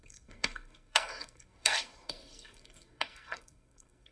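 A metal fork scraping and clinking across a nonstick electric griddle plate as leftover noodles and meat sauce are gathered up. It comes as a series of short, sharp scrapes, the loudest in the first two seconds.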